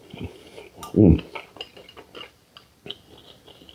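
A man's short "mm" of satisfaction while eating, about a second in, amid faint scattered small clicks of eating from a spoon and bowl.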